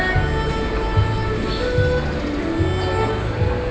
旗津區旗下里, Kaoshiung - in front of the temple plaza
Sitting in front of the temple plaza, Very hot weather, Traffic Sound
Kaohsiung City, Taiwan, 14 May 2014